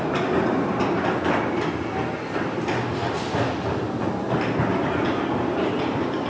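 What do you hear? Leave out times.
Steady din of a busy indoor space.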